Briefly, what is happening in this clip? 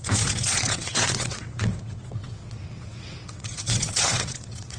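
Foil trading-card pack wrappers crinkling and tearing as Topps Chrome packs are ripped open by hand. The noise comes in several short bursts with quiet pauses between.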